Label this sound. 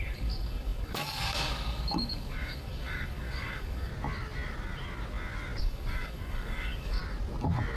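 crow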